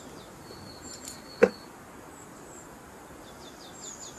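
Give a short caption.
Small birds calling repeatedly: short high chirps and quick trills over a faint steady outdoor hiss.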